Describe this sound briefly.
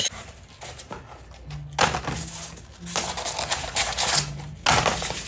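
Hand-abrading work on an old hatchet: rapid back-and-forth rubbing strokes with a steady high ring under them.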